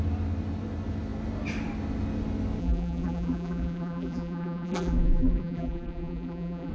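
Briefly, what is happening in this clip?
Two-speed Mitsubishi lift car in motion.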